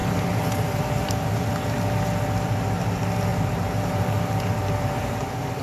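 A steady machine hum with two faint steady whining tones above it, with a few faint light clicks as a wooden spatula stirs penne in the pot.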